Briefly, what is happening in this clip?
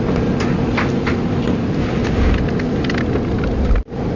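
Boral AF1300S 20-litre oven-type air fryer running at 200°C: its convection fan gives a steady hum, with a few faint clicks.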